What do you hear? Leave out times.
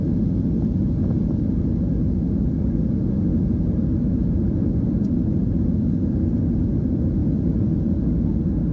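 Steady low cabin rumble of a Boeing 737-800 rolling out on a wet runway after touchdown, with its CFM56 engines and wheels heard from inside the cabin.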